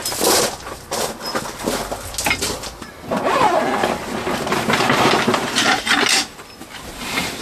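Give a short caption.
Camping gear being handled and set up: a run of separate knocks and clatters.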